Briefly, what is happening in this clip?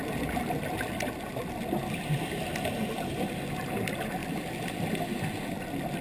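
Underwater ambience picked up through a waterproof action-camera housing: a steady, muffled rush of water, with low rumbles a few times.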